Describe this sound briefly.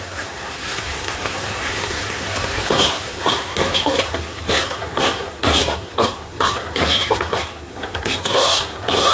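Sauce and onions sizzling in a hot wok, with a metal ladle stirring and clinking against the wok in two spells.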